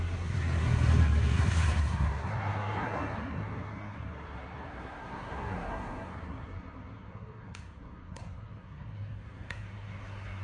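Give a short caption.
Race-escort motorcycles and a car driving past on the road.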